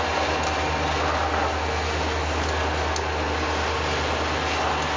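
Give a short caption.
Conrail diesel freight locomotives passing close by: a steady low engine rumble with occasional sharp clicks.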